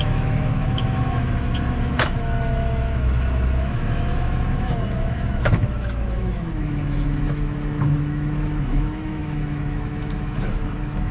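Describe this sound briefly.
Massey Ferguson 7718S tractor's six-cylinder diesel engine running while driving on the road, heard inside the cab.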